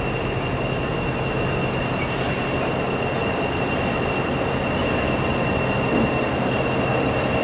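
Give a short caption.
English Electric Class 40 diesel locomotive moving slowly up the platform, its engine running with a steady high whistle throughout.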